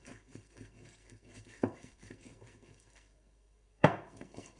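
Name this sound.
plastic film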